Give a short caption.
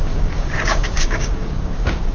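Scattered light clicks and taps.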